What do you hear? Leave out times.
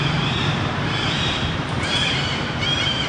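Short, high-pitched chirping animal calls over a steady outdoor background hiss.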